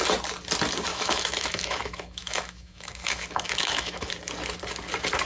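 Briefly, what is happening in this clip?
Paper shipping mailer being handled and torn open by hand: irregular crinkling and crackling of paper.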